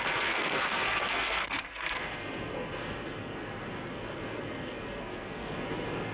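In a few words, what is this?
rubble collapse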